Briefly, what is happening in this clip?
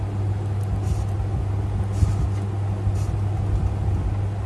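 A steady low hum, with a few faint short scratches of a felt-tip permanent marker being drawn across notebook paper.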